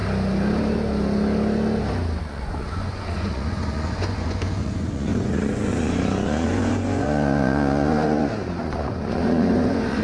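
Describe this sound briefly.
ATV engine running under way, its pitch rising and falling again and again as the throttle opens and closes.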